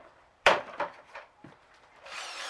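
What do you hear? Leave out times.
A few sharp clicks and knocks of a tool being handled.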